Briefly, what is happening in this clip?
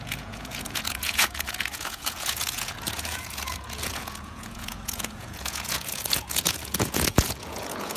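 Clear plastic packaging crinkling and crackling as it is handled and pulled open by hand.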